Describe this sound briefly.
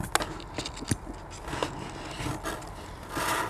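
A spade digging into soil among dry brambles: a series of short scraping and crunching strikes of the blade in the earth.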